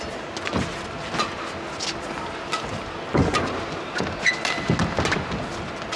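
Badminton doubles rally: racquets striking the shuttlecock in a run of sharp cracks, the hardest about halfway through, then several quicker exchanges, with shoes squeaking on the court floor.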